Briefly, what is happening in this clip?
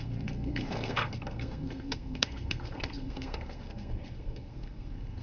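A stick beating the back of a halved pomegranate to knock its seeds out.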